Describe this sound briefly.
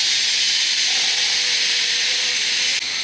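Dense, steady high-pitched chorus of cicadas and other jungle insects.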